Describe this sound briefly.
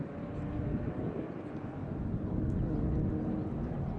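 A steady low rumble with faint distant voices.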